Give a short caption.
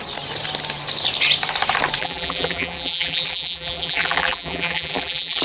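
Small finches (European goldfinches and a serin) bathing in a shallow basin.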